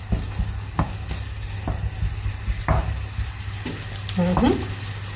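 A wooden spoon stirring diced artichoke stems and leeks simmering in a shallow pan of water, giving soft scrapes and taps against the pan every second or so over a faint sizzle. The stems are cooking down until the water evaporates. A steady low hum runs underneath.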